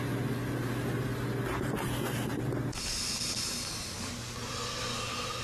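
Steady low electrical hum and hiss of the recording, broken by a sharp click about three seconds in, after which the hum stops and only a fainter hiss remains.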